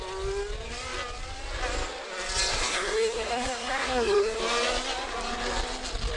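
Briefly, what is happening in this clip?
Formula 1 cars' 1.6-litre turbocharged V6 hybrid engines at high revs as cars pass, the engine pitch rising and falling.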